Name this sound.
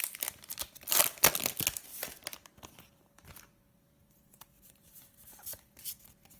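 booster pack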